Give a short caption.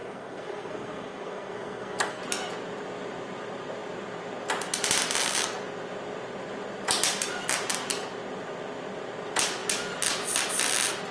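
Wire-feed welder laying tack welds on sheet-metal repair panels.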